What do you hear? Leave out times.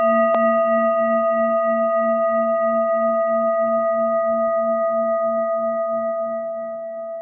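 Hand-held metal singing bowl ringing out after a single strike, several steady tones sounding together with a slow pulsing wobble in the lowest.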